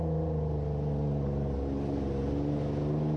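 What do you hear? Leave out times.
Toyota FJ Cruiser's 4.0-litre V6 engine pulling the truck through deep mud, its note rising, holding and falling again several times as the throttle is worked.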